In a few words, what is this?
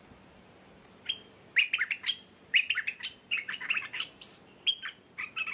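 bulbul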